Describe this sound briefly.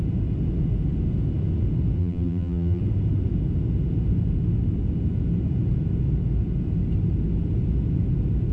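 Steady cabin noise of a Boeing 737-800 on approach: a constant low rumble of engine and airflow from its CFM56-7B engines, with a thin, faint steady whine above it.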